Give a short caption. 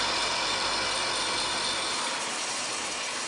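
Automatic carton packaging line machinery running steadily, with conveyors and a carton sealer at work.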